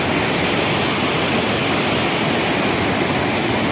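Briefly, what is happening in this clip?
River rapids: fast water rushing and churning over rocks, a loud, steady rush with no breaks.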